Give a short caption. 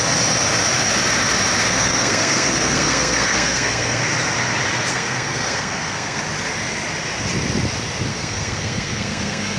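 Heavily loaded sugarcane trucks driving past one after another, their diesel engines pulling hard.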